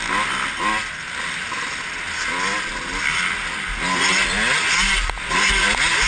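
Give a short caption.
Dirt bike engine revving hard.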